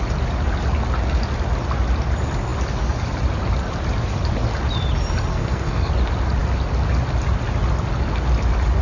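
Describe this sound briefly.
Steady wash of trickling creek water over a low rumble, with a few faint, high, short bird chirps scattered through and a handful of sharp clicks.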